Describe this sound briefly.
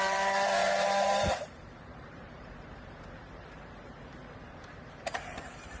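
Battery-powered handheld strapping tool working a plastic strap: its motor whines and drops in pitch as it pulls the strap tight.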